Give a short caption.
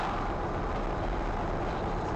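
Steady road and wind noise from a vehicle driving at highway speed, with several brief whooshes as oncoming cars pass.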